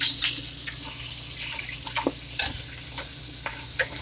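Wheel-shaped snack pellets frying in hot oil in a pan: scattered crackles and pops over a thin sizzle. Metal tongs clack in the pan, once sharply about two and a half seconds in.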